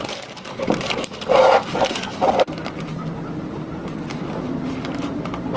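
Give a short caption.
Sheets of wrapping paper rustling and crinkling as hands fold them around a painted board and tie the parcel with twine.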